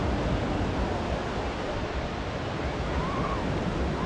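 Ocean surf washing onto a beach, a steady rushing, with wind buffeting the microphone.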